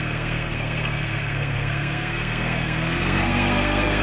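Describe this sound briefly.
Polaris RZR 900 side-by-side's 875 cc parallel-twin engine running at low, steady revs.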